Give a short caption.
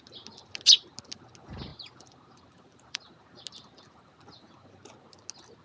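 Eurasian tree sparrows chirping in short repeated calls while feeding.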